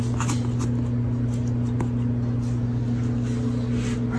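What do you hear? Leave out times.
A steady low electrical hum, with a few faint short squeaks and rustling from a newborn Schnauzer puppy being rubbed in a towel and suctioned with a bulb syringe to clear fluid from its lungs.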